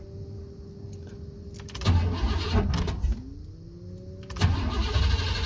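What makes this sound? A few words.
engine cranking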